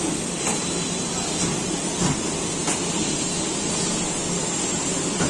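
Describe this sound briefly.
Heat-shrink tunnel running: a steady blower hiss, with a few faint clicks now and then from the mesh conveyor carrying film-wrapped packs of water bottles.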